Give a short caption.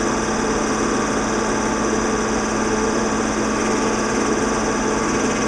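Home-movie film projector running: a steady mechanical whirr and hum that does not change.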